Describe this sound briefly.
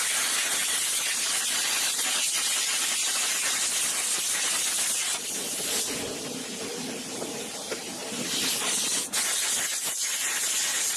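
Handheld plasma cutter cutting through rusty steel plate: a steady, loud hiss of the arc and air jet.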